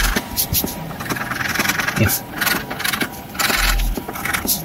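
A coin scraping the scratch-off coating from a lottery ticket in short, faint strokes.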